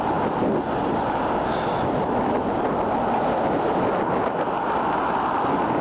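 Steady, loud rush of wind buffeting the microphone of a camera mounted on a moving bicycle, over road noise, starting abruptly just after the start.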